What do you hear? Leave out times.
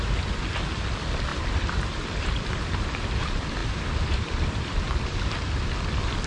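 Steady rain, with scattered single drops ticking close by.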